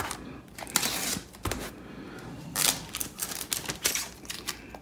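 Packaging being handled and opened: irregular crinkling, rustling and tearing in short bursts, loudest about a second in and again near three seconds in.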